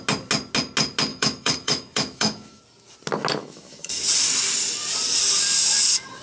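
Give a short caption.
A hammer tapping a nail held as a punch against a rusted bicycle bottom bracket.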